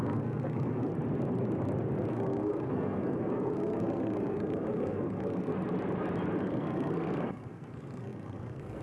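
Mikado-type steam locomotive working with a passenger train: a steady running rumble that drops off sharply about seven and a half seconds in.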